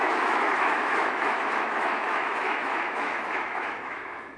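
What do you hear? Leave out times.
Large audience applauding.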